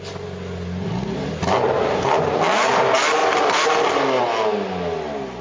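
A car engine revving, its pitch falling away in the second half, with several sharp cracks along the way; it fades in at the start and fades out near the end.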